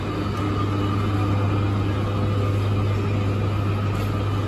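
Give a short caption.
Railway station concourse ambience: a steady low hum under a constant wash of background noise.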